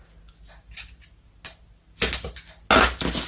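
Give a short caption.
2 mm foam tape being worked off its roll and cut to length.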